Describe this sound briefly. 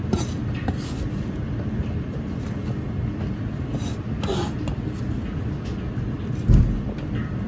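Chinese cleaver and sliced onions being scraped off a plastic cutting board and into a stainless steel tray: scattered knocks, taps and scrapes.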